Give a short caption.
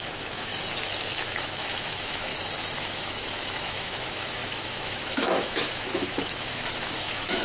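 Boiled jackfruit seeds and green chillies sizzling steadily in oil and a little gravy in a pan.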